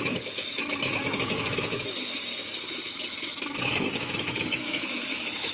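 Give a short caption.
Suzuki DT30 two-stroke outboard motor running on a test stand with its lower unit in a drum of water, smoking heavily. The engine note swells a few times as it picks up and settles.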